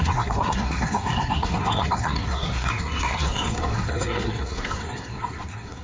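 Water sloshing and trickling as a husky lies and shifts about in a shallow muddy pool, with a quick regular patter of splashes in the first two seconds.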